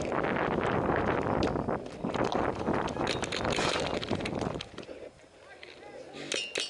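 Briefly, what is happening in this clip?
A paintball player running across a dirt field.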